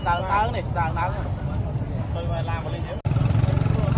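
People talking over a low engine rumble; about three seconds in the sound cuts abruptly to a louder, steady low hum of vehicle engines.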